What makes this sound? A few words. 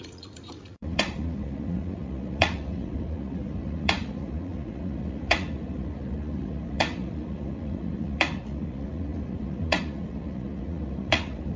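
knocking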